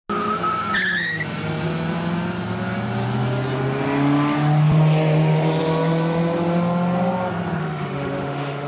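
Car engines revving hard during a street race, with a brief high rising squeal near the start that is typical of tires spinning. The engine sound peaks about halfway and fades near the end as the cars pull away.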